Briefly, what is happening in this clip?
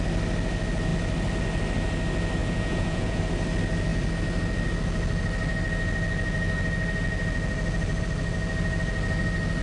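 Helicopter engine and rotor noise heard from inside the cabin in flight: a steady drone with a constant high whine.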